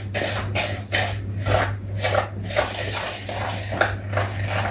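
Wire whisk beating softened butter and sugar in a bowl: a rhythmic scraping swish of about three to four strokes a second.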